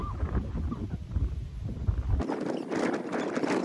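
Wind buffeting a phone microphone, with a few faint, distant shrieks. About two and a half seconds in the wind cuts out and close, loud scuffling and rustling takes over, with quick sharp knocks.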